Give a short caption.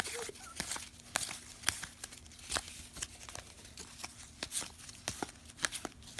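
Panini hockey trading cards being flipped one at a time through a stack held in the hand.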